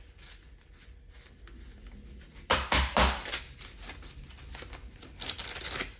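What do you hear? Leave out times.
US $100 paper banknotes being handled and counted by hand on a wooden table: irregular flicks, slides and rustles of the bills.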